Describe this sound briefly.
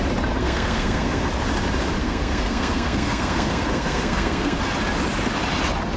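Freight train of covered hoppers and tank cars rolling past close by.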